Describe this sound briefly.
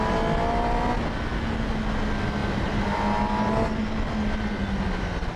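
Kawasaki Ninja ZX-10R's inline-four engine running under way, its revs climbing in repeated rising sweeps as the bike accelerates through the gears, with spells of steadier running between them.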